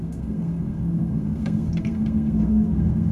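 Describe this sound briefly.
Close-miked chewing of soft chocolate cake, with many short wet mouth clicks and smacks.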